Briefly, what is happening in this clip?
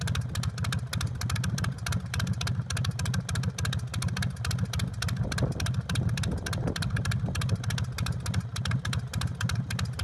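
The 2005 Big Dog chopper's carbureted 117 cubic inch S&S V-twin running through its Paul Yaffe 2-into-1 SuperTrapp exhaust, a deep, rapid, steady pulse of firing strokes.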